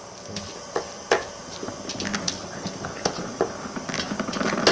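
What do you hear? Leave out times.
Irregular clicks, knocks and scraping as material is rubbed and ground by hand in a shallow dish.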